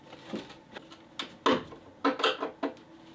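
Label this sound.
cordless drill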